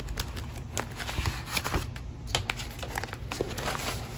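Paper pages being turned and handled in a ring binder: a rustling with scattered light clicks and taps.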